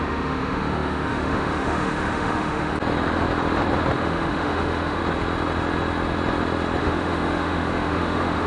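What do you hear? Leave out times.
Lexmoto ZSX-F 125's small single-cylinder four-stroke engine running steadily under way in traffic, under steady wind noise.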